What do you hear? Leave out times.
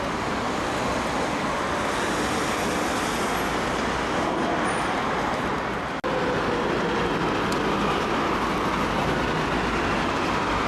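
City street traffic noise: a steady hum of passing cars and buses.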